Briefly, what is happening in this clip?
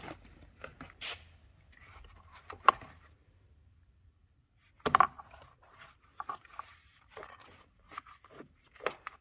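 Scattered clicks, knocks and scrapes of hands and objects being handled inside a car's cabin.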